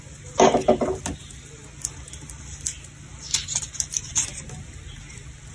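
Hands handling paper and a glue stick on a tabletop: a short cluster of knocks about half a second in, then faint paper rustles and light clicks.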